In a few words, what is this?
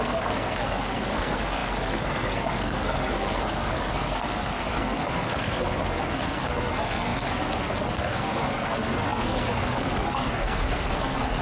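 stream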